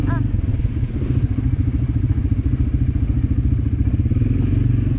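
Automatic (twist-throttle) quad bike engine running steadily while the ATV rides along, heard from the rider's seat as a loud, low, fast-pulsing drone.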